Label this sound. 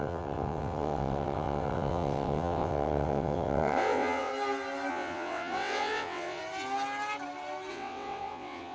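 motorcycle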